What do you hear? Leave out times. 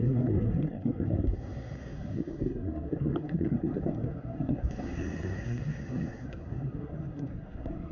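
Scuba regulator breathing underwater.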